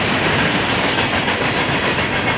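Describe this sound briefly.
A long freight train's cars rolling past close by: a steady rumble and rattle of wheels on rail.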